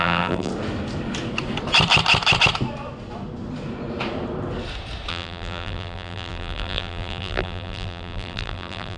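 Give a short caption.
Airsoft electric rifle (AEG) firing short full-auto bursts of rapid clicking shots.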